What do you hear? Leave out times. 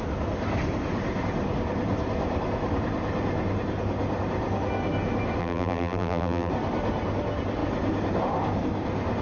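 JR West 221 series electric train running between stations: a steady rumble of wheels on rail with a low hum, and a few faint clicks.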